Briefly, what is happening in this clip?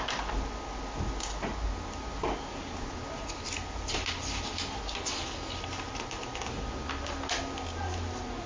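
Glossy comic book pages being handled and turned by hand: scattered short paper crinkles and taps.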